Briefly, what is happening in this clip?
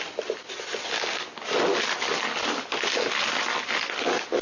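Unboxing: a cardboard box flap being pulled open and a plastic-bagged tripod slid out of the box, the plastic crinkling and rustling with sharp clicks in an irregular stream throughout.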